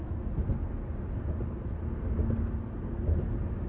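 Steady road and engine noise inside a car's cabin while cruising on a highway: a continuous low rumble.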